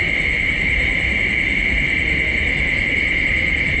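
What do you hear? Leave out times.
Night insect chorus of crickets trilling steadily and unbroken.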